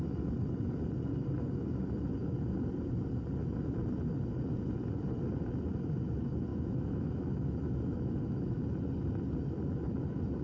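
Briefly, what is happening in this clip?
Water in a stoppered glass flask starting to boil over a steady low noise.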